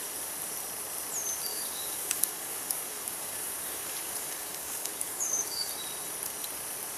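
Woodland ambience: a steady high insect drone, with a bird giving the same short falling whistled call twice, about four seconds apart, and a few light clicks.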